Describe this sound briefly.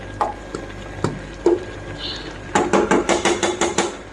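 Steel spoon clinking against a stainless steel pan while stirring noodles: a few separate clinks.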